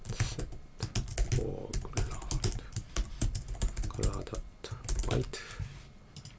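Computer keyboard typing: a run of quick, irregular keystrokes that stops about six seconds in.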